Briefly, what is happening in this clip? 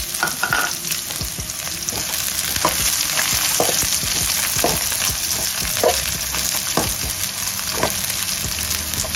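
Chopped onion sizzling in hot coconut oil with mustard seeds and curry leaves, a tempering.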